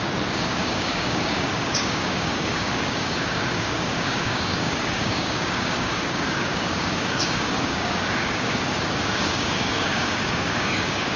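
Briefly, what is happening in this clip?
Steady outdoor ambience: an even rushing background noise with faint, scattered bird chirps and a few light clicks.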